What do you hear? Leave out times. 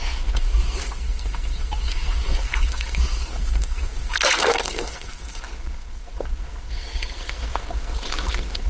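Wind rumbling on the microphone over small waves lapping at a lake's edge.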